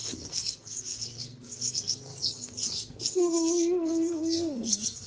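A boxful of songbird nestlings, mostly weaver chicks, begging with rapid high-pitched chirps, gaping for food. About halfway through, a man's voice holds one low drawn-out note for about a second and a half, dropping at the end.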